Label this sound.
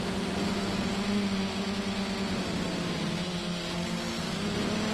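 drone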